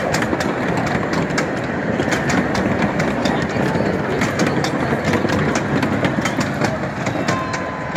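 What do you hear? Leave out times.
Cars of a miniature ride-on railway rolling past on steel wheels: a steady rumble with a quick run of sharp clicks as the wheels cross the rail joints.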